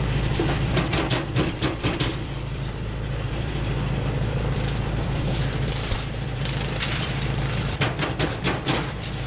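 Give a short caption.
Tractor-driven Jinma 8-inch PTO wood chipper running steadily under the tractor engine's drone.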